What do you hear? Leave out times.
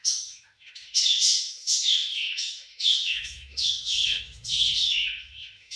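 A flock of budgerigars chattering and chirping, a continuous jumble of quick overlapping high notes from many birds at once as they feed together. A few dull low thumps sound under the chatter.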